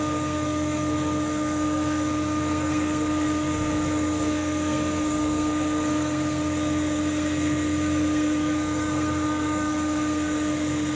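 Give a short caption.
A fishing trawler's engine and net-drum machinery running as the drum hauls in the trawl bridles: a steady drone with a constant pitched hum that does not change.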